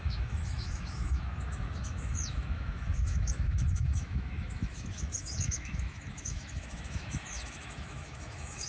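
Wind buffeting the microphone in uneven gusts, strongest about two and a half to three and a half seconds in, with small birds chirping and a rapid, evenly pulsed chirping call near the end.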